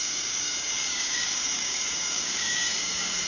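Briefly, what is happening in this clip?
Brushless motor spinning a 3D-printed Magnus propeller through a bevel-gear drive.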